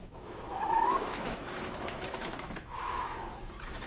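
Cardboard and plastic wrap rubbing and crinkling as a wrapped RC truck is slid out of its box, with two short squeaks: a rising one about a second in and another around three seconds.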